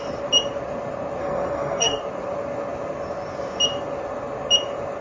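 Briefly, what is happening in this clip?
Function generator (FeelTech FY6900) giving short, high-pitched key beeps as its rotary knob is turned to step the output frequency: eight quick beeps at uneven intervals, over a faint steady tone.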